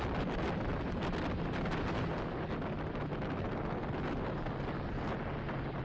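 Wind rushing over the microphone with the steady road noise of a car driving at highway speed, heard from inside the moving car; a faint low engine hum runs beneath.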